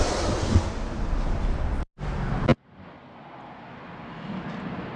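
Loud, rough workshop noise with a bright hiss for about two seconds, cut off after a short break and one more brief burst, then a quiet steady room hum.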